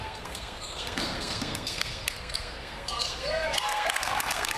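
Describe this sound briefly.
Basketball dribbled on a hardwood gym floor, the bounces heard among the chatter of the crowd in the bleachers, in a large echoing gym.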